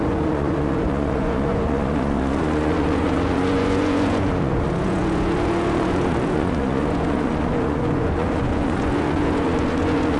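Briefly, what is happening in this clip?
Honda Win 100's single-cylinder four-stroke engine running under full throttle.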